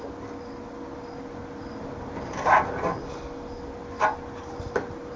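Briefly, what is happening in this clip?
A MIG welder laying a short tack on a sheet-steel patch panel.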